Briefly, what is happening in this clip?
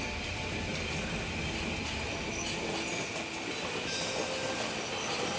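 Long container freight train rolling past, its wheels clattering over the rail joints with a steady wheel squeal.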